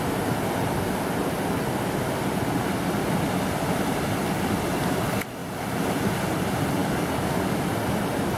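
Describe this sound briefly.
Mountain river rushing over rocks and small rapids.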